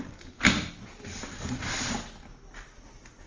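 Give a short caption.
Cardboard shipping box being cut open and unpacked: tearing and rustling of cardboard and packing tape, broken by several sharp knocks as the flaps and contents are handled.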